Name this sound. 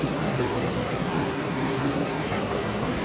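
river rapids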